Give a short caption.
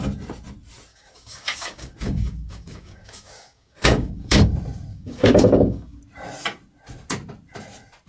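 Plastic drain pipe and fittings being pushed and knocked together while being fitted into a drain line: an irregular series of hollow clacks and knocks with rubbing in between.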